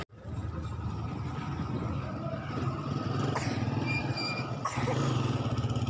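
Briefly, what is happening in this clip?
Small motorcycle engine running steadily, with a low even hum.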